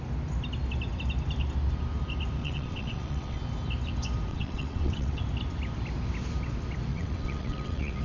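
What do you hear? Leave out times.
Wild birds singing outdoors: repeated short phrases of rapid notes, several in a row, with thin high chirps over a steady low rumble.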